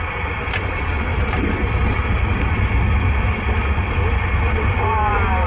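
Received audio from a President Lincoln II+ CB radio on 27.455 MHz upper sideband: steady band noise, hiss over a low rumble, with a faint distant voice coming through near the end.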